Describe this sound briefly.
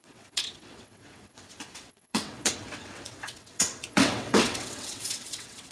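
Hammer blows and metallic clinks as expanded metal lath is fastened against a concrete wall, with rattling of the lath sheet between strikes.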